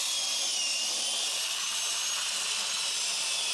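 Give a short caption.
Air-powered disc grinder sanding an aluminum boat hull: a strong hiss of air with a high whine that wanders up and down.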